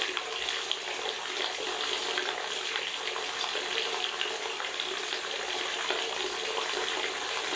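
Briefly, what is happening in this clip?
Steady underwater water noise: an even hiss that holds without a break.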